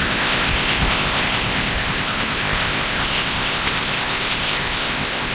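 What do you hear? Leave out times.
Shallow river flowing over stones: a steady, faint rush of water.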